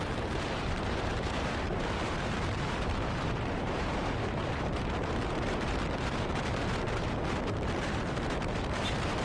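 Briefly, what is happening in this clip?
Loud, steady wind noise rushing over the microphone of a moving motorcycle, with the motorcycle's engine running underneath.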